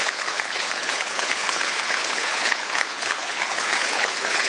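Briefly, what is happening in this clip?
A large audience applauding steadily with sustained clapping.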